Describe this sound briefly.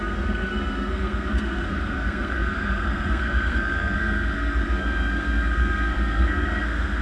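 T-33 jet engine running on the ground.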